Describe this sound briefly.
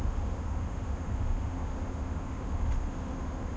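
Steady low rumble of road and tyre noise inside the cabin of a 2020 GMC Sierra 1500 AT4 pickup cruising at highway speed.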